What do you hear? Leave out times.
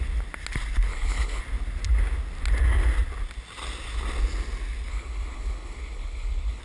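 Wind rushing and buffeting over an action camera's microphone as the rider snowboards downhill, with the board scraping over snow. A few sharp knocks.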